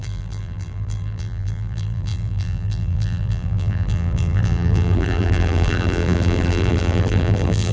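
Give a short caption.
VIA Rail P42DC diesel locomotive passing with a train of stainless-steel Budd HEP passenger cars.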